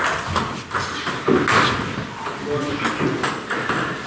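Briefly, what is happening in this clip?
Table tennis balls clicking off bats and table tops in rallies, many short ticks through the whole stretch, from the near table and neighbouring tables, over background voices.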